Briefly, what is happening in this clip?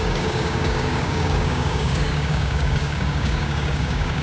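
Claas CT 40 combine harvester running steadily, engine and machinery together.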